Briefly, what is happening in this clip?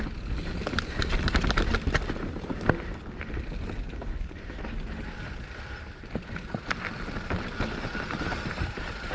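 Santa Cruz Bronson mountain bike riding down a rough, rocky trail. Its frame, chain and tyres clatter with frequent knocks over a constant rush of wind and rolling noise.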